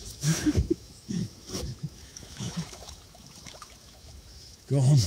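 A man's laughing exclamation, then a few faint splashes and trickles of lake water as the wels catfish is let back into the water, and a voice again near the end.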